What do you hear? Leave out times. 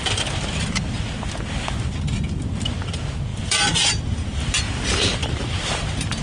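Metal parts of a hobo stove clinking and clicking together as it is assembled by hand.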